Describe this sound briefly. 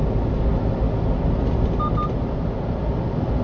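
Steady low driving rumble of a 1-ton refrigerated box truck at road speed, engine and tyre noise heard from inside the cab.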